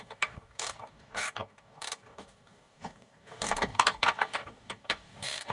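Irregular clicks and rattles of hand tools and fixings being worked while trim and the siren housing are taken apart, with a busier burst of rattling about three and a half seconds in.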